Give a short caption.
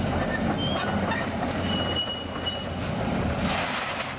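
Hydraulic excavator tearing down a timber-framed building: its diesel engine runs under load while wood beams crack and splinter and debris crashes down, loud and without a break.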